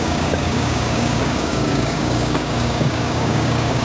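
Small gas engine of an Eastonmade firewood splitter running steadily at constant speed, driving the splitter's hydraulics while it is in use on a four-way wedge.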